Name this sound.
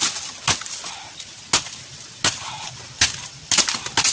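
machete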